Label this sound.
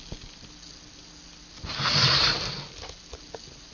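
breath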